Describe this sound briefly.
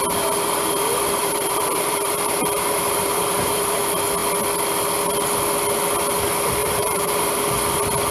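Running noise of an electric suburban local train heard from inside the coach: a steady rumble of wheels on rail with a steady motor whine on top, and scattered light clicks.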